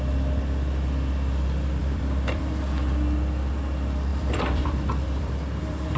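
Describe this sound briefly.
SANY hydraulic excavator's diesel engine running steadily under working load as the machine digs, with a few sharp knocks and cracks from the bucket working in soil and debris.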